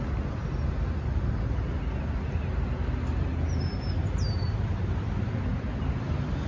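Freight train rolling past: a steady low rumble and rushing noise with no clear rhythm. A bird chirps briefly about halfway through.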